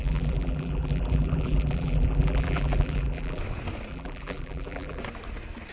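Mountain bike riding down rough, dry singletrack: wind rushing over the camera microphone and tyres rumbling over the dirt, with a few sharp knocks and rattles from the bike over stones in the second half. The rumble fades near the end.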